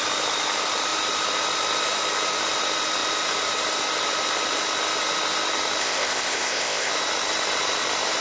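Electric drill spinning a hone inside a brake caliper's piston bore: the motor whines up to speed at the start, runs steadily over a rough hiss of the hone scouring the bore, then winds down near the end as the trigger is let go.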